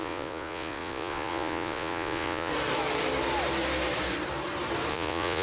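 Dirt late model race cars' V8 engines running at speed on the dirt oval, a steady engine drone that grows louder near the end as a car comes close along the wall.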